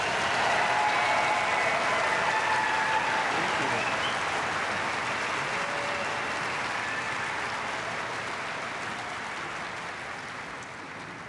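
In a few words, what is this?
applause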